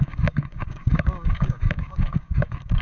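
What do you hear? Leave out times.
Rapid, continuous footsteps on a path, with the handheld camera knocking and jostling at every stride.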